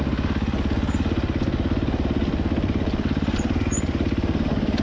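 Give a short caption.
Husqvarna 450 dirt bike's four-stroke single-cylinder engine running steadily as it is ridden along a rocky trail.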